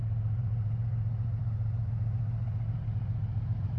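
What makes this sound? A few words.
freight train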